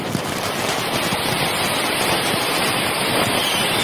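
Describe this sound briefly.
Fireworks display crackling and popping continuously.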